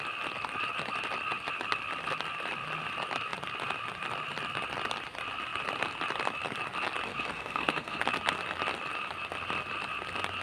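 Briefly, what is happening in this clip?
Steady rain falling, a dense crackling patter of drops, over a steady high-pitched drone.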